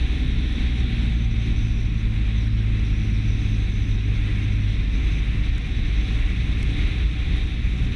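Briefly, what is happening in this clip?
Motorcycle engine running at a steady road speed, under heavy wind noise rushing over the microphone.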